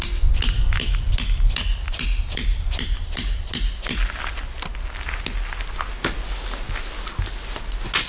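A hammer driving a steel tent peg into the ground, struck steadily about two and a half times a second with a sharp ringing knock, then slowing to a few spaced strikes.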